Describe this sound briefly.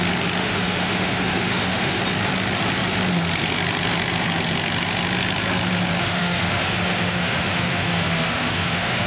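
1931 Gleaner pull-type combine at work, its Ford Model A engine running steadily under load with the threshing machinery turning, and the towing tractor's engine running alongside.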